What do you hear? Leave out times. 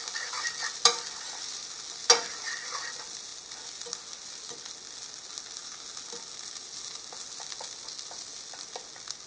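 Diced meat, onions and green beans sizzling steadily in a frying pan over medium heat while a metal utensil stirs them. The utensil clicks against the pan now and then.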